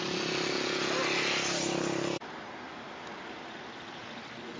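A steady engine drone with a low hum, growing louder, cut off abruptly about two and a half seconds in; quieter outdoor background noise follows.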